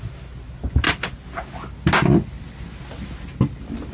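A few sharp knocks and bumps over a low hum: one about a second in, the loudest about two seconds in, and another near the end.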